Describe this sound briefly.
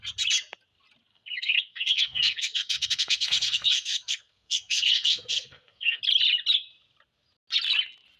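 A flock of budgerigars chattering and warbling in bursts of rapid chirps, with short pauses between.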